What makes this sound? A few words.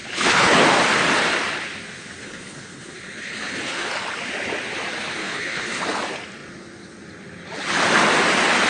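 ocean waves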